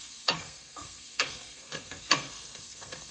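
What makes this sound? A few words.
stirring food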